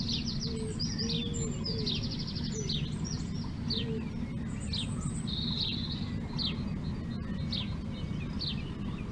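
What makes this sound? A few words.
songbird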